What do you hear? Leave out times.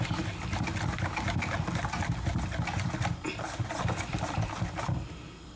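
Wire whisk beating thick batter in a stainless steel bowl.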